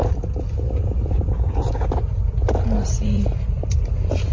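Steady low rumble of a car's engine and tyres heard from inside the cabin as it drives slowly, with a few light knocks.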